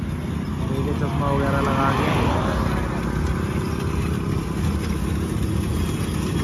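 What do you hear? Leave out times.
Highway traffic.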